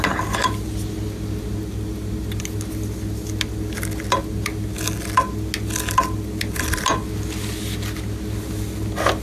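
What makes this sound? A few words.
plastic markers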